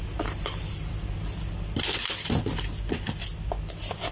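A knife cutting open a small sealed cardboard earbuds box: scattered scrapes and clicks, with a louder burst of tearing and crinkling about two seconds in.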